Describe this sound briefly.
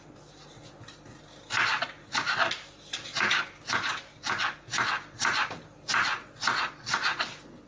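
A kitchen knife chopping green onion on a wooden cutting board.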